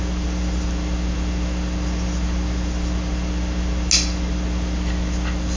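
A single sharp click about three and a half seconds in from the Boker Gamma folding knife being handled while its liner lock is checked for blade play, over a steady low electrical hum.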